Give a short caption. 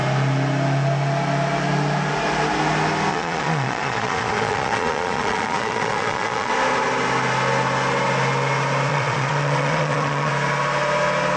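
L5P Duramax 6.6 L V8 turbodiesel with an S369SXE turbo running under load on a dyno run. Its note holds steady for most of the time.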